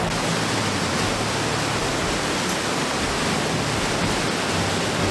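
Steady rush of falling water from Zapata Falls and its rocky mountain creek.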